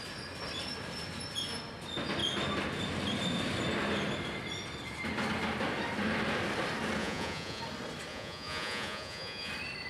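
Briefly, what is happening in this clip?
Freight train of tank wagons rolling past at a level crossing, the rumble of wheels on rail swelling each time a bogie passes. High, wavering wheel squeal rides over it throughout.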